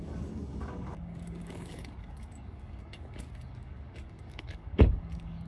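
Keys jangling and clinking in short scattered clicks over a steady low hum, with one heavy thump near the end.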